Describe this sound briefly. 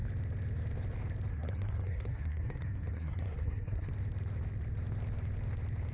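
Steady, loud low rumble of wind buffeting the microphone of a moving vehicle-mounted camera, mixed with road and vehicle hum at a constant cruising speed.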